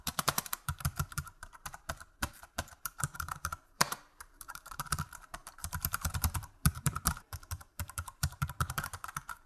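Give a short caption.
Computer keyboard typing.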